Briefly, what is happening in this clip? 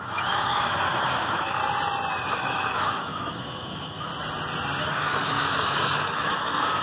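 RC Cat 963 track loader's motors and gearing whining as it drives and works its bucket. The whine rises and falls in pitch, with a few short lulls and a couple of sharp clicks.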